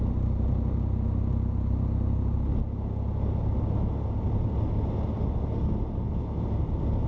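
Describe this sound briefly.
BMW R1200 GS Adventure's boxer twin engine running under way at road speed, with wind rush over the microphone.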